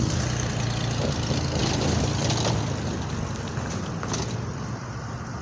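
A motor vehicle's engine running nearby, a low hum over steady outdoor rumble that fades away after about three seconds.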